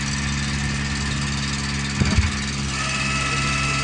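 A small machine's engine idling steadily, with a short clunk about two seconds in and a thin high whine joining about three seconds in.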